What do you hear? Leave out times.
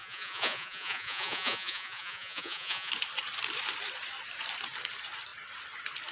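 Leaves and branches rustling and crackling as foliage is pushed aside and handled to pick wild flowers, with a few sharper crackles among the steady rustle.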